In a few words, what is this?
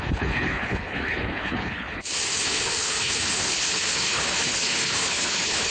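steam locomotive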